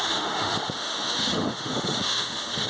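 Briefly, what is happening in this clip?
Steady rushing noise with uneven rustling and handling sounds of plastic wrapping and cardboard as a flat-screen TV is unpacked from its box.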